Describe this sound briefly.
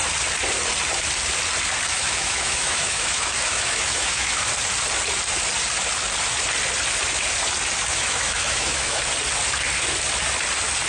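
Steady rush and patter of water falling into a rock pool from a small waterfall.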